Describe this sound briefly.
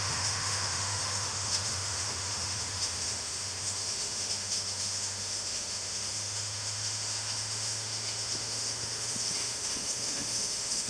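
Steady rain falling, an even hiss flecked with fine drop ticks.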